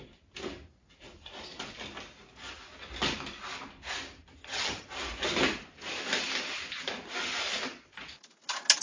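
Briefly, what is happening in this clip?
Treadmill side rails and plastic end caps being handled and fitted onto the frame.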